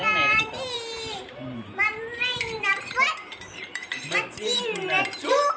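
Baby cooing and babbling in a string of high-pitched vocal sounds with long gliding rises and falls in pitch.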